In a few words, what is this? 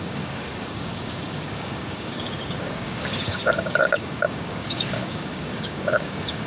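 birds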